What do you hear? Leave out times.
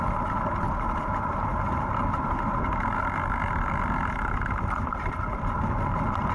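Wind buffeting the camera microphone while a bicycle tyre rolls over a wet road, with a steady hum throughout.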